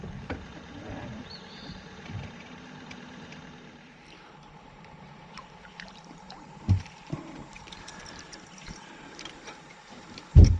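A hooked crappie splashing at the water's surface beside a fishing boat, with scattered small splashes and clicks. Several dull low thumps near the end are the loudest sounds.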